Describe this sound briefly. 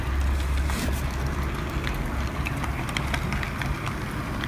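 HO scale model train, a brass 2-10-2 steam locomotive with freight cars, running past close by on the track: a steady low hum of the running gear with scattered sharp clicks from the wheels on the rails.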